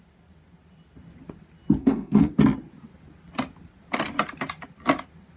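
Knocks and clicks of makeup tools being handled and set down, a palette and brushes being swapped. Three loud knocks come about one and a half seconds in, then a quicker run of clicks and knocks a second or so later.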